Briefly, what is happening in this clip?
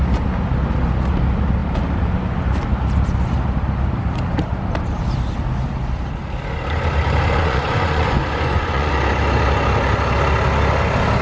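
A car driving off with a low engine rumble.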